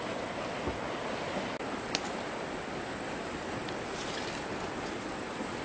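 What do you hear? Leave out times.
Steady rushing of a flowing stream.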